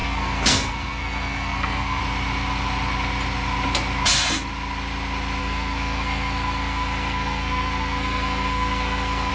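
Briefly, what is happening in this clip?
Tormach 1100M CNC mill running.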